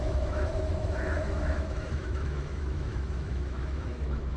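Wind buffeting the microphone of a camera riding on a moving bicycle, a steady low rumble, with a faint steady hum that fades out about two seconds in.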